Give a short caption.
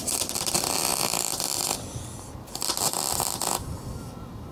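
Electric arc welding on a steel boat's tow rail, filling small rusted-through screw holes.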